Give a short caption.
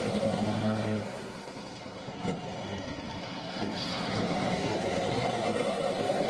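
Scania R500 truck's V8 diesel running on a straight-pipe exhaust while driving, a steady deep engine note.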